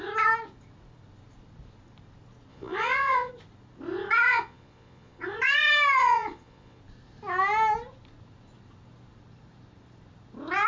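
An old black-and-white cat meowing loudly: six long, drawn-out meows spread over about eleven seconds, each rising and then falling in pitch, the longest and loudest lasting about a second midway.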